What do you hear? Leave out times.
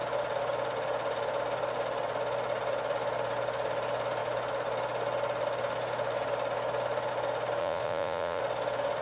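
Home-movie film projector running, its motor and film-advance mechanism making a steady, even mechanical whir over a constant low hum.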